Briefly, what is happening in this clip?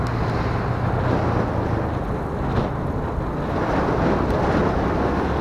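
A vehicle's engine running steadily while driving along a road, with wind noise on the microphone.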